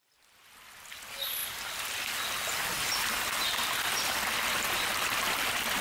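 Shallow stream flowing and trickling, fading in from silence over the first couple of seconds into a steady water rush, with a few faint plinks.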